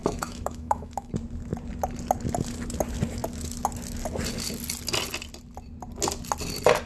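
Irregular plastic clicks, taps and rattles from a baby's activity-centre toys as the baby bats and handles them on the tray.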